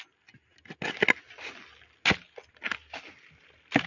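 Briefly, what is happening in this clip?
Long-handled digging hoe chopping into soil and tree roots.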